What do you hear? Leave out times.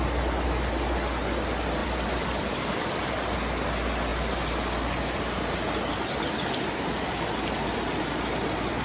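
River water flowing steadily into a pool, a constant even rush of stream or small-waterfall noise.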